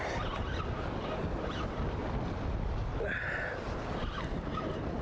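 Wind buffeting the microphone in a steady loud rumble, while a Penn Pursuit spinning reel is cranked to bring in a hooked fish. A brief higher buzz comes a little past the middle.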